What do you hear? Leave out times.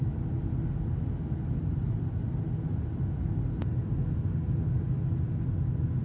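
Steady cabin rumble of a jet airliner in flight, heard from a window seat.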